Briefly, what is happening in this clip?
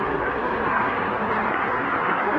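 Steady wash of motorway traffic on a viaduct: the tyre and engine noise of passing cars and trucks blending into one continuous hum.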